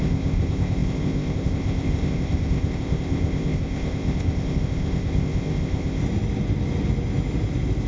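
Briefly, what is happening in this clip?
Steady cabin noise inside a Boeing 737-800 seated by the wing: the CFM56-7B turbofan engines and the rush of airflow make an even low rumble with faint steady tones over it, the aircraft on its approach to land.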